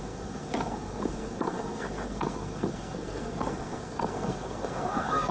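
Grass-court tennis rally: sharp pops of the ball off the racket strings, about six hits at uneven intervals of roughly a second.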